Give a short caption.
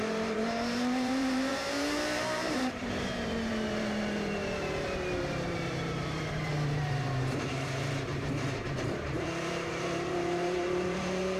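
Volvo 850 BTCC touring car's naturally aspirated 2-litre five-cylinder race engine driven hard on track. Revs climb and fall again and again as it accelerates, shifts and slows for corners.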